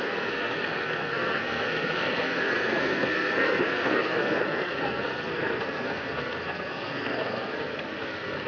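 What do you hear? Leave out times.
Motor scooter riding along a street: its engine running steadily under road and traffic noise.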